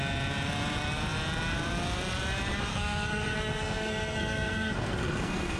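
IAME X30 125cc two-stroke kart engine at full throttle, its pitch climbing steadily for about five seconds, then dropping sharply as the throttle is lifted for a corner and starting to climb again.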